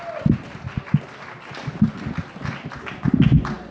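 Audience applause and clapping, with a few sharp thumps.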